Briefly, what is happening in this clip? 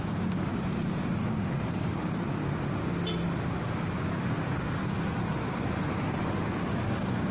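Street traffic noise, with motor vehicle engines running and passing, the hum swelling now and then.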